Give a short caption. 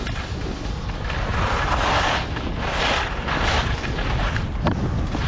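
Wind buffeting a GoPro microphone on a fast ski descent, a constant low rumble, with the skis' edges scraping and hissing over firm groomed snow in repeated surges as the skier turns.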